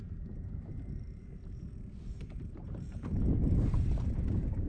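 Mechanical creaking and clicking from gear on a fishing kayak, over a low rumbling noise that grows louder about three seconds in.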